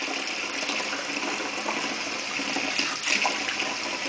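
A little water poured from a cat-food can into a bowl of wet tuna cat food, heard over a steady rushing hiss. There is a brief sharper noise about three seconds in.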